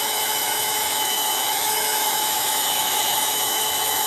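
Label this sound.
hair dryer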